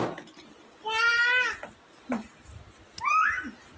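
A small child's high-pitched calls: one held, slightly falling call about a second in, then a shorter rising cry near the end, the child shouting because he wants to be taken out too. A sharp knock comes just at the start.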